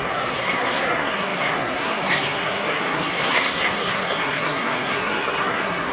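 Steady outdoor background hiss with short bird calls scattered over it, the loudest ones about two and three and a half seconds in.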